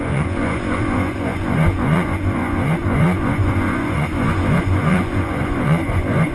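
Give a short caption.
Dirt bike engine revving hard on a steep uphill trail, the pitch rising and falling again and again as the throttle is worked through the gears.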